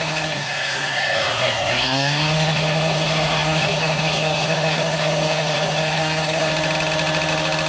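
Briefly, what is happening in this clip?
Two-stroke Husqvarna cut-off saw running low.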